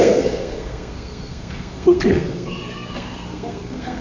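Mostly quiet room tone, with one faint, short high-pitched cry about two seconds in.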